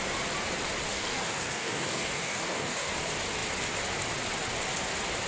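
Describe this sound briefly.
Heavy rain falling steadily on dense tropical foliage, coconut palms and broad banana leaves, making an even, unbroken hiss.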